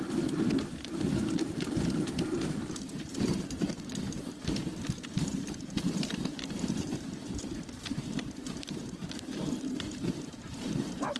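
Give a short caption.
A husky-drawn dog sled running over snow: a continuous scraping rush from the runners, with many small knocks and rattles from the sled and the team.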